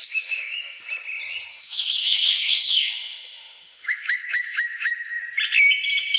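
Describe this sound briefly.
Wild birds singing.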